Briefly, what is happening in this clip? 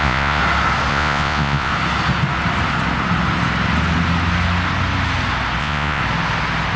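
Steady low rumble of distant road traffic, with no clear events standing out from it.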